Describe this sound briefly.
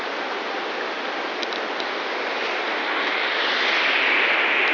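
Waterfall and fast, rocky river water rushing in a steady, loud roar.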